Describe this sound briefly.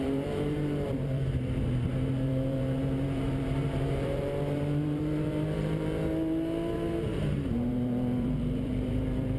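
BMW car engine heard from inside the cabin, pulling hard on a race track.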